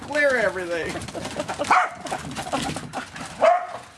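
Corgis barking and yelping in short pitched calls during a backyard chase, mixed with a person's wordless laughing.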